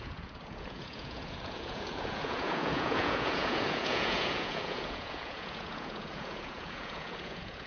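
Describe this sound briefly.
Sea waves washing against shoreline rocks.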